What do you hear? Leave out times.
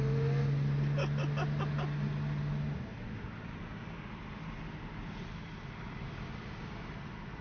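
Car engine and exhaust droning steadily while driving.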